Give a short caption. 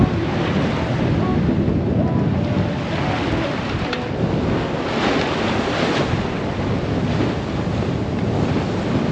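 Water rushing along a sailboat's hull and bow wave while under sail, with wind buffeting the microphone. The rush swells and eases in repeated surges.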